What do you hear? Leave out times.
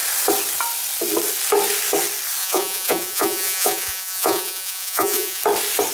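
Wooden spatula knocking and scraping against a ceramic-coated frying pan as sliced mushrooms are stirred, over a steady sizzle. The knocks stop and hot fat sizzles on its own.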